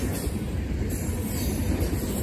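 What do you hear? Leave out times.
Loaded coal hopper cars of a freight train rolling past.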